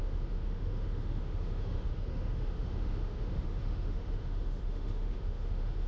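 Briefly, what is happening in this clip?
Car cruising at highway speed, heard from inside the cabin: a steady low drone of road and engine noise.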